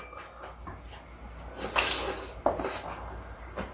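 A few faint clinks and clatters of dishes and eating utensils at the table, the clearest about two seconds in and again near the end.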